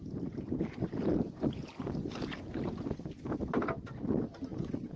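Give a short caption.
Wind buffeting the microphone and water moving against the hull of a small open boat at sea, with occasional sharp knocks.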